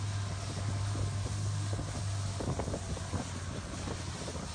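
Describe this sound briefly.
Snowmobile engine running steadily as it travels over snow, with wind buffeting the microphone and scattered knocks and rattles from the ride.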